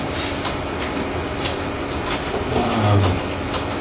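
Light, irregular clicks and ticks over a steady low room hum.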